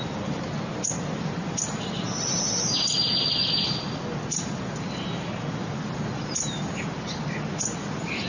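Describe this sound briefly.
Birds chirping.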